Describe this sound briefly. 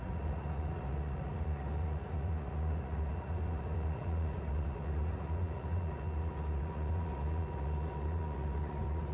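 Diesel-electric freight locomotives running past slowly, their diesel engines making a heavy steady drone.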